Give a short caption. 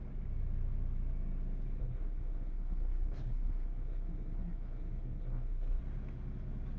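Heuliez GX 127 city bus's diesel engine idling steadily at a stop.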